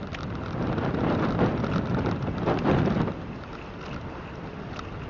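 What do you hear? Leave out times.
Wind buffeting the microphone of a bicycle moving at speed, with the hiss of tyres rolling on asphalt.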